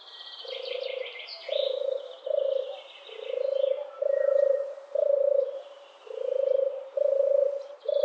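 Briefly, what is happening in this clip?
Dove cooing.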